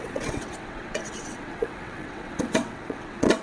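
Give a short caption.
Small kitchen knife cutting an onion against a steel plate: irregular knocks and scrapes of the blade on metal, some in quick pairs.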